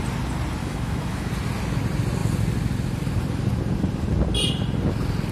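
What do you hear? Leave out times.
Road traffic going by: cars and motorcycles passing, with wind buffeting the microphone.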